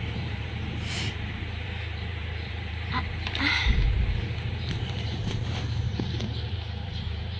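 A steady low hum under a faint, even background hiss, with a short soft noise about three and a half seconds in.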